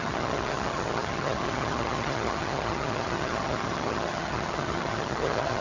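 Steady wind noise on the microphone, an even rushing hiss, with a couple of faint short sounds near the end.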